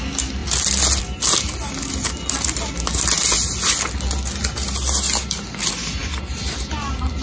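Paper and plastic crinkling and rustling in irregular bursts as paper documents and receipts are slid out of a plastic sleeve and unfolded by hand.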